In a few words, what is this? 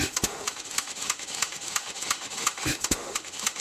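hit-and-miss engine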